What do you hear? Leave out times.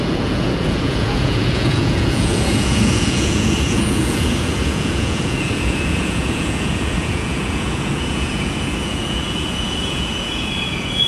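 Yellow RegioJet passenger coaches rolling slowly along the station track, a steady low rumble of wheels on rail.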